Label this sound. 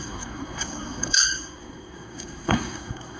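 rubber duck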